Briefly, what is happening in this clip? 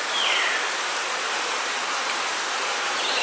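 Honey bees buzzing around an open hive, an even steady hum.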